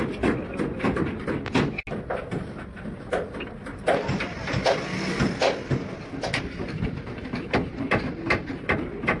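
Irregular metallic clinks and knocks, metal parts being handled and tapped at a bus wheel hub during rear drum brake reassembly.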